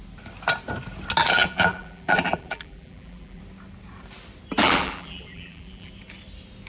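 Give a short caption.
Metal motorcycle engine parts (gears, shafts and crankcase pieces) clinking and knocking together as they are handled and set down: a run of separate knocks and clinks.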